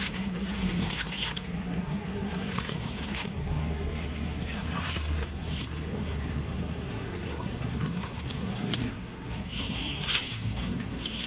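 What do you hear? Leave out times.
Wet, gritty sloshing and splashing of hands squeezing and swishing crumbled sand-cement in a metal basin of water, over a low steady hum.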